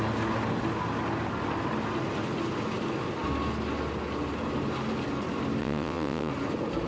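Komptech Axtor 6010 mobile shredder running steadily under load while processing wood waste, a constant engine drone over the noise of the machine.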